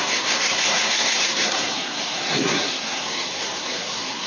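Metal engraving stylus scratching lines into a hardened lacquer surface in quick rasping strokes, several a second, stopping after about a second and a half. A single low thump follows about two and a half seconds in.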